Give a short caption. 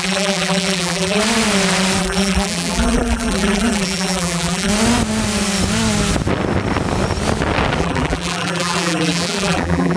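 Small quadcopter drone's electric motors and propellers humming, heard from the drone itself, the pitch wavering up and down constantly as the motors change speed in gusty wind. Wind noise runs under it.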